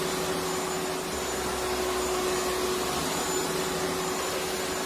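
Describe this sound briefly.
Vacuum cleaner running steadily: a constant rush of air with an unchanging motor hum and a faint high whine.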